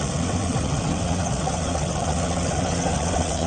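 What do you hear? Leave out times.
Preet 949 crawler combine harvester working in paddy: its four-cylinder Tata diesel engine and the machinery run as a steady drone, under load while cutting.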